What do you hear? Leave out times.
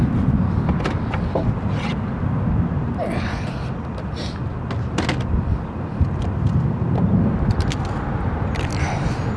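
A laptop being handled and set down on a wooden picnic table, making a few short knocks over a steady low outdoor rumble.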